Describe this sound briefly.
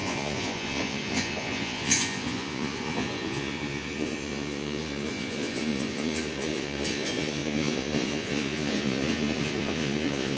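Express train's passenger coaches rolling past close by, the wheels clattering over the rail joints.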